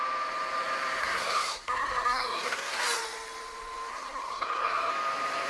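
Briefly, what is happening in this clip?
Electric dirt bike running past, its QS138 motor and controller giving a steady, high-pitched electric whine. The pitch shifts abruptly a few times and sweeps down as the bike passes.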